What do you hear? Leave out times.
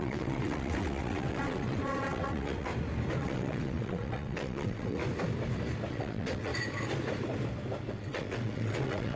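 Train passing close by on a narrow street-side track, a loud steady rumble with repeated knocks of the wheels.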